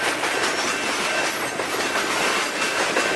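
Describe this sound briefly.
Loaded coal hopper cars rolling past with a steady clickety-clack of wheels on rail.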